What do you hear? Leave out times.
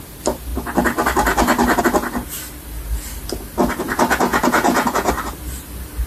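A coin scraping the latex coating off a scratch-off lottery ticket.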